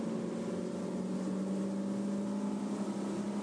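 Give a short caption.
Ski boat's inboard engine running steadily at towing speed, with a rush of wind and water spray over it.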